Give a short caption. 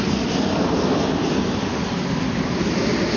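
Boeing 747-400 four-engine jet noise: a loud rumble and roar as the airliner comes in on final approach, its engine whine sweeping in pitch as it passes.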